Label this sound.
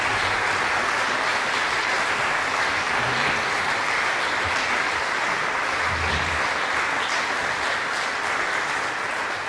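applause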